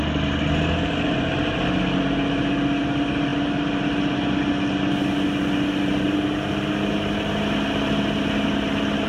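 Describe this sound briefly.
1997 Peterbilt concrete mixer truck's diesel engine running while it turns the mixing drum.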